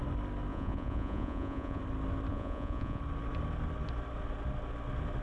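BMW R1200GS Adventure's boxer-twin engine running steadily under way with wind rush, heard through a microphone inside the rider's helmet; the engine note eases slightly lower midway.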